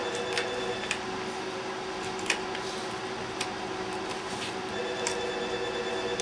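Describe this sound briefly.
X-Acto craft knife trimming excess plastic shrink film from the top rim of an aluminium can, heard as faint, scattered scratches and clicks. A steady hum runs underneath.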